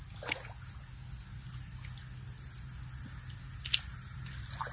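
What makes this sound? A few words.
water splashing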